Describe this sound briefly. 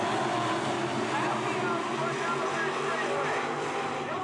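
Several dirt-track Modified race cars running laps together. Their engines are loud and continuous, the pitch rising and falling as they accelerate and lift.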